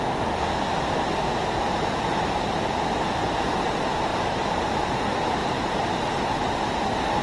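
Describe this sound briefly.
Steady rushing of water pouring through a river spillway, an even, unbroken wash of noise.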